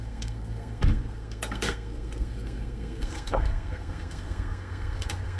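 Metal skewers and a knife being handled at a kebab stall: scattered light clicks and knocks, with one sharp knock about half a second in, over a low steady hum.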